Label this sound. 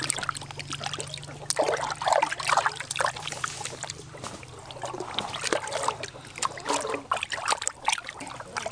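water splashing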